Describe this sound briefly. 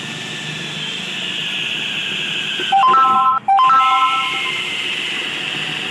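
Cordless drill running in long runs while it bores into a freezer's inner sheet-metal liner.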